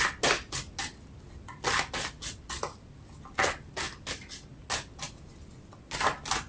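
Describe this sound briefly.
Tarot deck being shuffled by hand, overhand.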